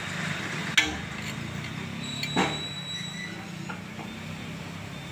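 Steady street background noise, broken by a sharp knock about a second in and a louder, briefly ringing clank about a second and a half later, then a small tap. This is typical of utensils knocking at a dosa griddle stall.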